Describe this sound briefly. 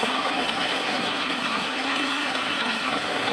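A few sharp clicks and squeaks as an M10 × 1.5 tap is turned by hand into a 3D-printed maraging steel part.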